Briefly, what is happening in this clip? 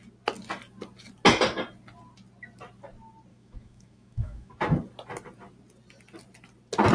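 Thick homemade glue slime being squeezed and stretched by hand, making irregular clicks and pops, several of them louder than the rest.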